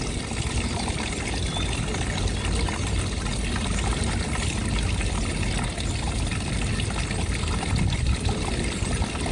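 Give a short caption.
Small waterfall splashing steadily over rocks into a shallow pond, a continuous trickling pour.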